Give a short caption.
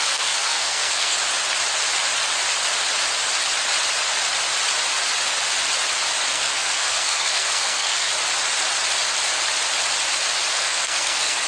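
Water pouring and dripping onto wet rock: a steady, even hiss with no breaks, like heavy rain.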